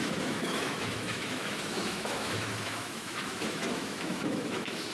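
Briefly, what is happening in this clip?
A church congregation sitting down: a steady rustle and shuffle of many people moving, with scattered knocks and creaks.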